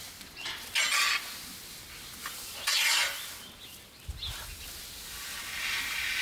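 Loose hay rustling as it is tossed with a pitchfork. Two short swishes come about two seconds apart, then a dull thump near the middle, then a soft steady rustle toward the end.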